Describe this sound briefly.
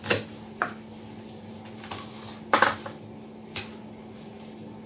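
About five scattered sharp taps and knocks of a kitchen knife and hands on a wooden cutting board and tabletop.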